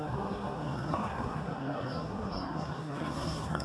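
Steady mechanical hum and fan noise from a Carrier packaged air-conditioning unit running close by, with a low drone underneath. A few faint short chirps sound higher up.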